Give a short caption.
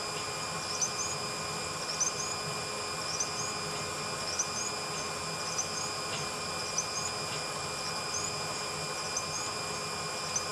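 Horizontal drag finishing machine running as it polishes rifle barrels.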